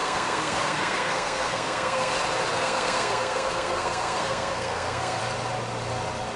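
Northfield 36-inch direct-drive bandsaw coasting down after its foot brake is applied, the wheels and blade spinning down. The running noise fades slowly.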